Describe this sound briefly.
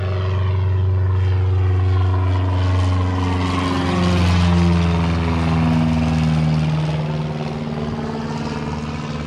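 Single-engine high-wing light airplane's propeller and engine droning as it climbs out and passes directly overhead.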